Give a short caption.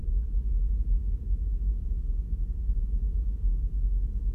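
A steady low rumbling drone.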